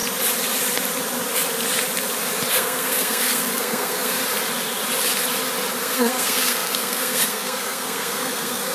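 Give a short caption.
A swarm of honeybees buzzing, a steady, low, many-winged hum, as the swarm moves into a new hive.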